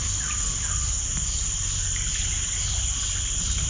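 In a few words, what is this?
insects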